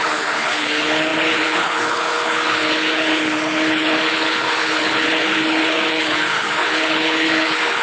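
Electric angle grinder fitted with a cable-tie cutting head, running at speed with a steady motor whine while its nylon ties whip through dry grass, a rushing hiss that swells and eases every second or two.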